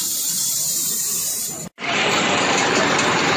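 Paint spray gun hissing steadily as it sprays a carved plaster facade. About one and a half seconds in it cuts off abruptly and a louder, rough steady noise takes over.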